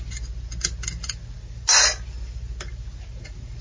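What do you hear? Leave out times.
Scattered small metallic clicks and scrapes of a tool working at the metal back plate of a 1930s Hammond Tripoli electric clock as it is pried at.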